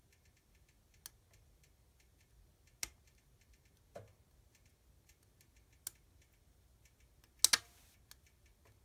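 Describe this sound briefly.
Wood fire burning in a fireplace, crackling with scattered sharp snaps and pops over a low, steady rumble of flame.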